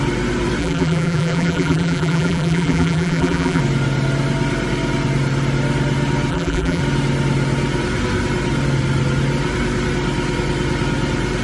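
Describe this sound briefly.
Lamborghini Gallardo's V10 engine idling steadily.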